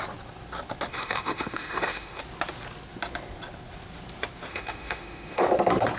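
Thin plastic solder stencil being handled and its protective paper backing peeled off: scattered light scratching and crinkling, with a few sharper crackles about five and a half seconds in.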